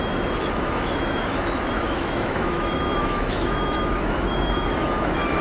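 Steady rumble and hiss of a taxiing Boeing 777-300ER's GE90 jet engines, with a reversing alarm beeping over it, a high beep and a lower beep alternating about once a second.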